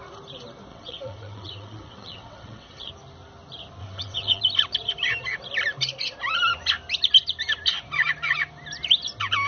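Curve-billed thrasher (huitlacoche) singing: evenly repeated high chirps, about two a second, give way about four seconds in to a loud run of varied, quickly changing whistled phrases.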